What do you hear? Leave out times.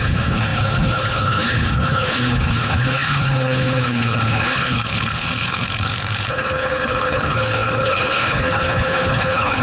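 Two-stroke off-road engine running under way, its pitch rising and falling with the throttle, with wind rushing over the microphone.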